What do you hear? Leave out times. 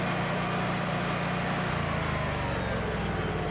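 Honeywell 17 kW standby generator's 992 cc engine running steadily.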